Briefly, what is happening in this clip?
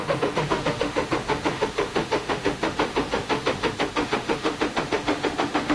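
Steam traction engine working: a steady hiss and clatter.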